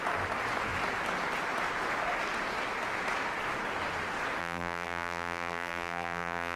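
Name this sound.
applause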